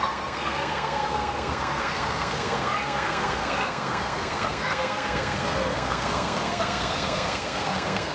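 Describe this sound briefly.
Several water jets from mounted fire-hose nozzles spraying and splashing against a building wall, a steady rushing spatter, with children and adults chattering around it.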